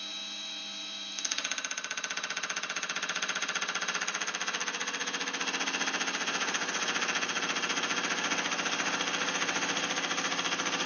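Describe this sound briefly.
Milling spindle's gear cutter cutting teeth into a metal gear blank, with loud, steady cutting noise over the running motor.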